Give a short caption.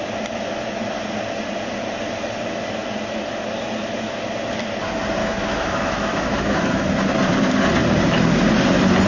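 Vintage Sydney 'Red Set' electric train.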